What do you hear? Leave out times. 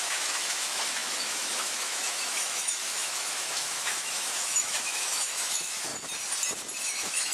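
Hailstorm: hailstones pelting down steadily, a dense hiss of stones striking the ground and nearby surfaces.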